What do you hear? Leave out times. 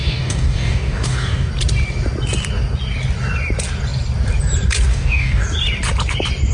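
Outdoor ambience: birds chirping on and off over a steady low rumble, with a few faint clicks.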